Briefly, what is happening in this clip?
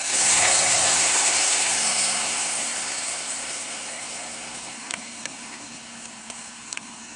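2007 Maserati Quattroporte's 4.2-litre Ferrari-built V8 being started.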